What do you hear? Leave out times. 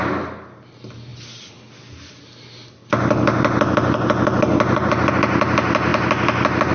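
Victorinox Chinese vegetable cleaver rapidly chopping cucumber on a wooden cutting board.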